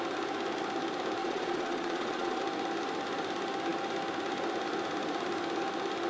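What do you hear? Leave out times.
Film projector running during the transfer of silent cine footage: a steady mechanical whirr with a constant hum that does not change.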